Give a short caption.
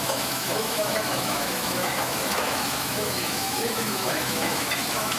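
Noodles, squid and cabbage sizzling on a hot flat iron griddle while two metal spatulas toss and scrape them: the fried-noodle layer of a Hiroshima-style okonomiyaki being cooked.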